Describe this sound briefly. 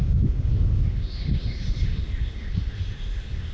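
Birds chirping and singing over a low, uneven rumble of wind buffeting the microphone.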